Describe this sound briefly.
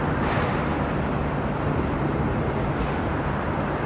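Steady street-like ambient noise with a low hum, like distant traffic, forming a quiet recorded intro to a track.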